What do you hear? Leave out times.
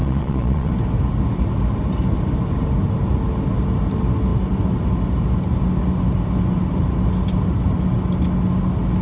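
Boeing 737-900 cabin noise on descent: its CFM56 turbofan engines and the airflow make a steady roar.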